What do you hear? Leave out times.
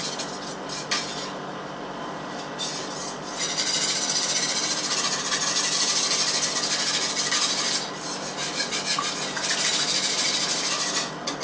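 Wire whisk scraping and rasping round a pan, beating powdered sugar into a warm mixture on the stove; steady, with a few short pauses.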